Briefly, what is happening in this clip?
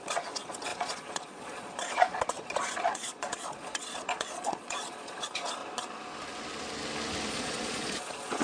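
Spatula stirring and scraping food in a metal pot, many quick clicks of the spatula against the pot, with the food sizzling as it fries.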